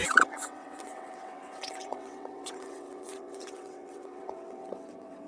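A steady, faint electrical hum made of several fixed tones, with light rustling and scattered soft ticks from movement and handling in a small enclosed space. A brief louder rustle comes under half a second in.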